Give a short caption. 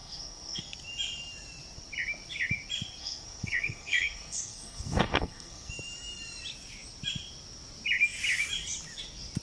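Songbirds calling in woodland: short chirping and whistled phrases come again and again, some in quick trills, over a steady high insect drone.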